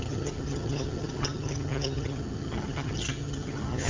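Close-miked chewing of a forkful of coleslaw, the raw cabbage crunching with scattered wet mouth clicks over a steady low hum.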